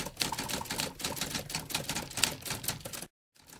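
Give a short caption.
Typewriter keys striking in a rapid, uneven run of clacks, as text is typed out.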